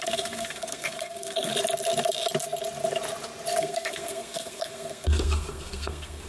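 Thin wooden boards being handled and fitted together: quick light clicks, taps and scrapes of wood on wood. Under them a steady background tone cuts off about four and a half seconds in, giving way to a low hum.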